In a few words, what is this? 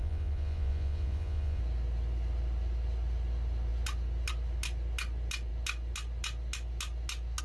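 hammer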